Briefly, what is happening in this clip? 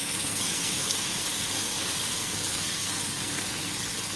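Pot of rice pilaf, its water just added, bubbling as it comes to the boil: a steady hiss that fades slightly.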